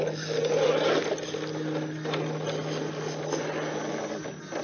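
Radio-controlled scale rock crawler driving slowly up a sandstone ledge: a steady low electric-motor and gearbox whine with scraping and crunching of its tyres on the rock.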